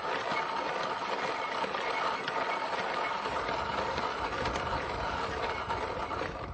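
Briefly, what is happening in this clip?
Hand-cranked coffee mill grinding coffee beans.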